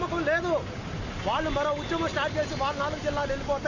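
A man talking, with a steady low rumble of street traffic underneath.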